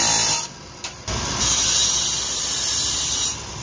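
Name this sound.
grinding wheel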